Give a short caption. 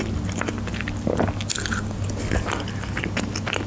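Close-miked chewing of a fried potato wedge: irregular crunches and wet mouth clicks.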